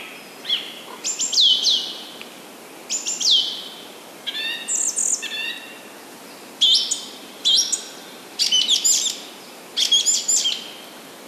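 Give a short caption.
Forest birds calling.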